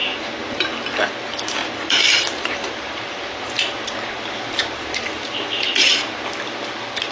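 Metal spoon and fork clinking and scraping against a plate while eating, several short scattered clinks, the loudest about one and a half and five and a half seconds in.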